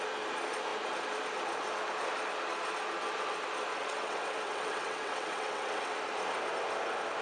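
South Bend Lathe Model 2VH vertical milling machine running: its 3 HP three-phase motor and variable-speed spindle drive give a steady, even mechanical running noise with a faint constant hum.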